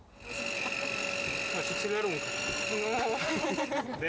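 Egg vending machine's electric motor giving a steady whine that starts about half a second in and stops just before the end, with voices of people standing around it.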